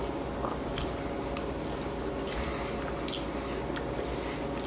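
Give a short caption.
A man eating rice by hand: faint chewing with scattered sharp clicks.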